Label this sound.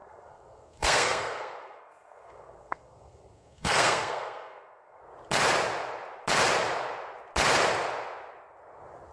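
pistol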